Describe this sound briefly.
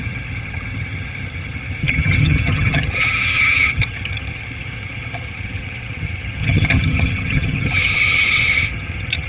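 Underwater breathing through a diving regulator.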